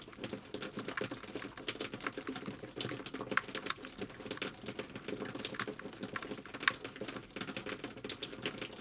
berlin, friedelstraße: hinterhof - the city, the country & me: backyard
melt water dripping from the roof
the city, the country & me: january 28, 2013
28 January 2013, ~02:00